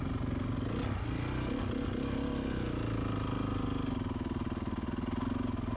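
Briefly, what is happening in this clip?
Motocross motorcycle engines running loudly and steadily.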